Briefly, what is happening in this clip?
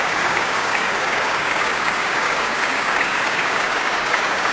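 A large audience applauding, a steady dense clapping that carries on without a break.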